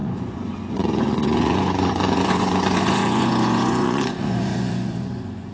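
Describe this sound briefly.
Air-cooled VW flat-four engine of a Baja Bug revving hard and easing off.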